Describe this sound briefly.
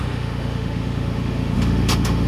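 A few knocks and clicks.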